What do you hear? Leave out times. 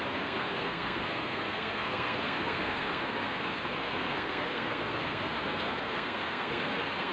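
Steady rain falling on garden plants and leaves.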